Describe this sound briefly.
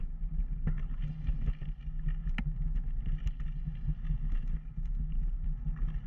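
Steady low rumble of wind buffeting and road vibration on a bicycle-mounted action camera while riding.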